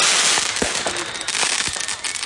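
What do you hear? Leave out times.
Fireworks going off: a run of sharp pops and crackles.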